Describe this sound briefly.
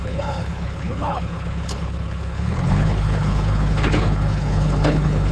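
Compact tractor engine running steadily close by.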